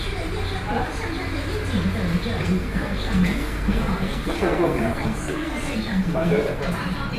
Mother and child, Dental Clinic, TV sound, Physicians and the public dialogue, Binaural recordings, Sony Pcm d50+ Soundman OKM II
Beitou District, Taipei City, Taiwan